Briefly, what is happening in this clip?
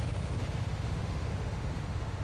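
Road traffic ambience: a steady low rumble.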